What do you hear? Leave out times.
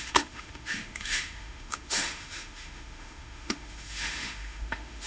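Knife cutting through raw quail on a wooden cutting board, and hands pulling the carcass apart: irregular clicks, scrapes and crackles of small bones and flesh.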